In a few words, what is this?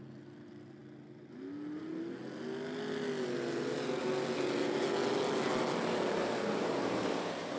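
race cars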